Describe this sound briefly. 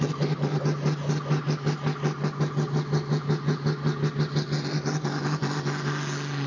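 John Deere 4050 pulling tractor's six-cylinder diesel engine under full power, hauling a weight-transfer sled on its pull.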